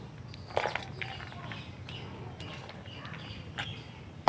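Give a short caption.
Steel spoon scraping and clinking against a steel bowl as spiced chickpea chaat is tipped out onto a plate, in scattered sharp clinks.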